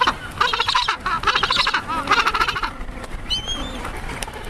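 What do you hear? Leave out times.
A flock of birds calling over one another, many overlapping pitched calls with a low steady noise underneath.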